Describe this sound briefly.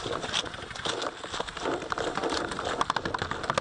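Running footsteps crunching and rustling through dry leaves and brush.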